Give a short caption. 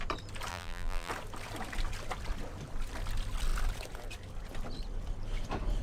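Water splashing and dripping as a dip net scoops live baitfish out of a boat's livewell, with irregular small splashes over a steady low rumble.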